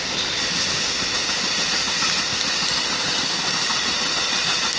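Amtrak passenger train's bilevel cars rolling past on the rails: a steady rushing noise of wheels on track, with a few faint clicks.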